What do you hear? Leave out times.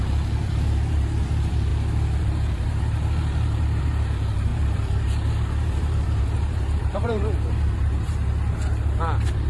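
Small tractor's diesel engine running steadily under load as it tows a trailer through deep floodwater, a continuous low rumble.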